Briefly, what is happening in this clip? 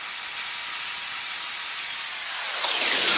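Magic Chef top-load washer filling its tub with water for the rinse, in sped-up playback, so the rush of water is a high, steady hiss.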